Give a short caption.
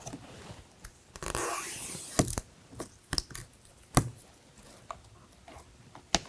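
Red plastic liner being peeled off the 3M adhesive tape of an acrylic in-channel vent visor.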